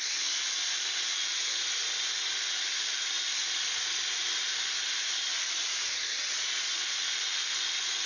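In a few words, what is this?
electric whisk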